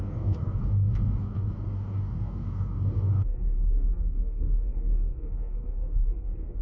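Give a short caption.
Car horns in stopped traffic.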